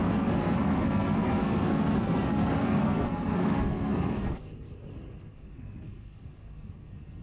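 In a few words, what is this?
fire truck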